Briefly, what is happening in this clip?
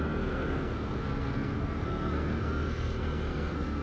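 ATV engine running under way, its pitch slowly rising and falling with the throttle over a steady low rumble.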